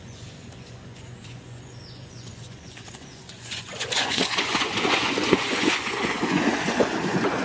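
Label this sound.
water splashing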